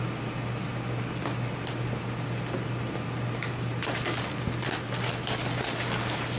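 Tear-tab wrapping being pulled off an iPad mini box and the box handled: a few scattered rustles and clicks at first, then a dense run of crinkling and crackling from about four seconds in, over a steady low hum.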